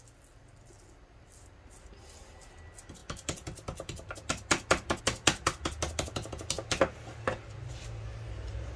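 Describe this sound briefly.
Hands patting and shaping a sticky minced-meat cutlet.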